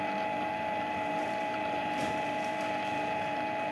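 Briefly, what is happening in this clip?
Electric stand mixer running with its dough hook kneading bread dough in a steel bowl.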